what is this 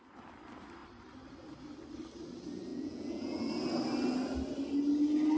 Soundscapes > Urban
final tram 3
finland, hervanta, tram